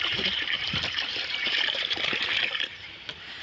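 Water pouring in a stream from a plastic water-cooler jug onto loose soil, splashing as it lands; the pour stops about two and a half seconds in.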